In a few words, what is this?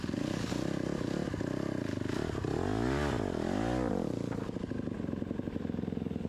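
motorcycle engine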